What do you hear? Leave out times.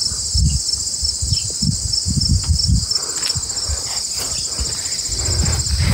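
Insects chirping in a steady, fast, even pulsing trill at two high pitches at once, fairly faint, with soft low thumps now and then.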